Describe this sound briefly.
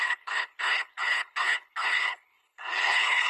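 Chicken cackling loudly: a quick run of about eleven short, sharp calls.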